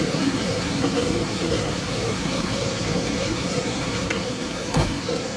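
A Lincoln Town Car's door shut with one solid thunk about four and a half seconds in, over a steady low hum. A second sharp knock comes right at the very end.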